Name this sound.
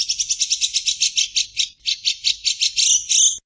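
bulbul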